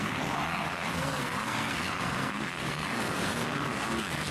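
Several 250-class motocross dirt bikes racing at once, their engines revving up and down in overlapping, rising and falling tones.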